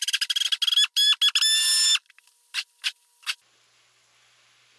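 Hand-held immersion blender pulsed on and off in a bowl of liquid ice cream base, mixing in powder floating on top: a high motor whine chopped into a rapid run of short bursts for about two seconds, then three brief blips a little later.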